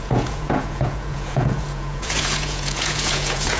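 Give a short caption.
A small plastic audio interface (Zoom U-24) handled and set down on a wooden table.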